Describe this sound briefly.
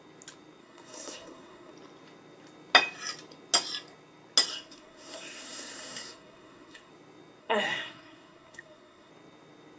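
Eating sounds from a bowl of extremely hot noodles.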